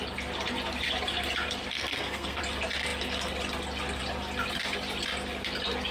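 Water running steadily in an aquarium, with a low pump hum, over scattered short snips and clicks as kitchen shears cut a dead fish into pieces.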